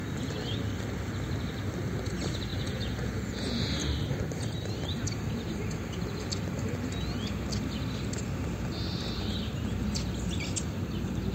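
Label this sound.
bird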